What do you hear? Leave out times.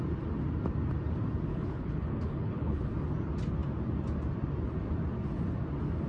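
Steady cabin noise of a Boeing 787-9 in cruise flight, the even rush of airflow and engines.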